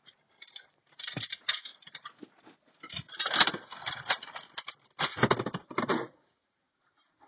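Manual tube bender working a long steel tube: rapid metallic clicking, clanking and rattling in three clusters, quiet in between.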